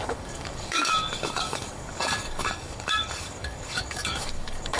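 Metal clinks and knocks from handling an insulated steel vacuum flask at a camp table, its cap and body tapping and then set down. A string of sharp clicks, several with a short metallic ring, starting about half a second in.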